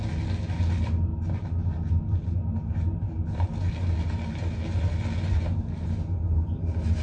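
Boar-bristle shaving brush swirled and rubbed over a tub of Tabac shaving soap to load and build lather: a faint, steady scrubbing with a light rhythm. The brush has been squeezed a little too dry, so the lather is still thin.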